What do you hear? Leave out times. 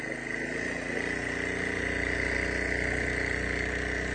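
Predator 212cc single-cylinder four-stroke engine running a long-tail mud motor on a boat under way.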